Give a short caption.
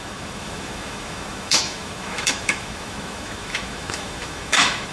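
Air rifle shots at a range.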